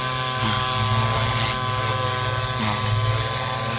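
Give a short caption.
Gaui X3 electric RC helicopter flying, its Scorpion 2520-1880Kv brushless motor and 360 mm rotor blades giving a steady whine.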